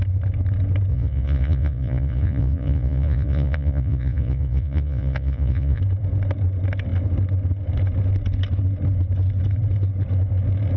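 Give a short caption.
Steady low rumble of riding noise picked up by a GoPro in its housing on a bicycle's seat post, with frequent short clicks and knocks as the tyres roll over wooden boardwalk planks.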